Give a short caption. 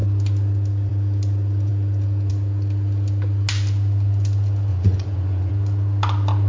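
Light clicks and taps of kitchenware as cooking oil is poured into an empty nonstick frying pan, over a steady low hum.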